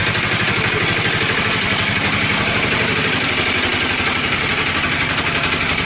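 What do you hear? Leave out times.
Audience applause.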